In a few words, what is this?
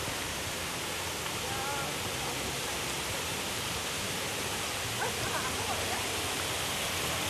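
waterfall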